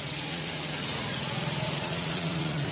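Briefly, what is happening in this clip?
Repaired angle grinder with a cutting disc running free without load, a test run on its new armature and freshly greased bearing.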